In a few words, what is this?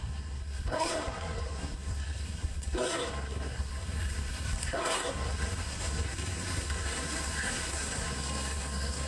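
locomotive horn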